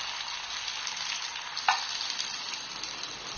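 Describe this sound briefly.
Hot fried masala and chicken in a steel kadai sizzling as water is poured in.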